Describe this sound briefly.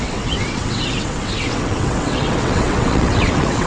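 Island nature ambience: many birds chirping.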